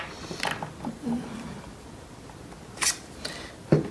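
Small plastic clicks and knocks as a GoPro battery and camera accessories are handled and a battery is slotted into place, with a sharp click about three seconds in and a duller knock just before the end.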